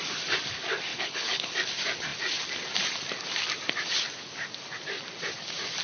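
Two Shetland sheepdogs playing together at close quarters, making short dog noises over a steady crackle and rustle of long grass.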